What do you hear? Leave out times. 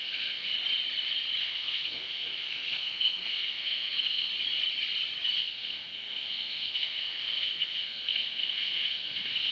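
A large flock of parakeets chattering continuously, many high-pitched calls merging into one unbroken wall of sound.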